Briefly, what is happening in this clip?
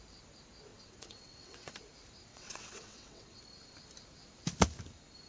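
Crickets chirping in a steady pulsing trill, with a few light clicks and a brief rustle.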